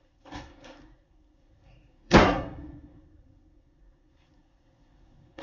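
A door slammed shut: one loud bang about two seconds in that dies away over about a second, after a couple of softer knocks about half a second in.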